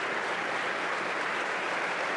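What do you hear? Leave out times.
Steady applause from a large audience of legislators clapping together.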